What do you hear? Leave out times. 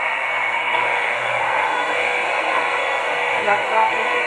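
Revlon One-Step Hair Dryer and Volumizer, a round-brush hot-air styler, running steadily as it is drawn through damp hair: a constant rush of fan air with a steady motor whine.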